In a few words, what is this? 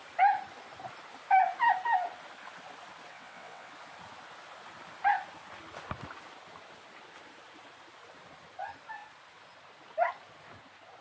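dog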